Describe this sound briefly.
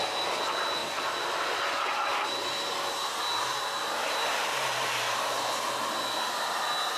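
Handheld electric air blower (Chemical Guys Pro Blow) running continuously with a steady high whine over rushing air, blowing leftover rinse water out of a washed engine bay. The air rush swells briefly a few times as the nozzle is aimed into different nooks.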